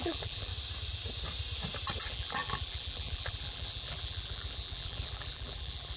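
Steady high insect buzzing from the field, with a few sharp clicks about two seconds in.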